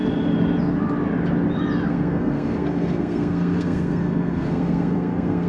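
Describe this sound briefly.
A steady low engine hum runs throughout, with a few faint short high chirps and clicks over it.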